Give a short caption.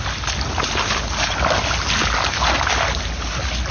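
Irregular splashing and sloshing in shallow swamp water as a hand dip net is swept through wet grass and lifted out, with swishes of grass and wading steps, over a steady low rumble.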